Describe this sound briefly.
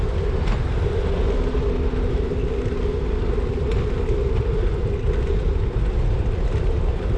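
Riding noise from a bicycle-mounted camera: steady rumble of wind on the microphone and tyres on tarmac, with a constant hum and a few light rattles from road bumps.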